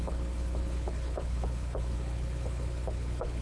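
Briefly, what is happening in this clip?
Background noise of an old film soundtrack.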